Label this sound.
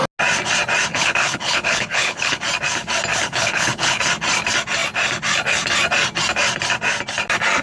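hand file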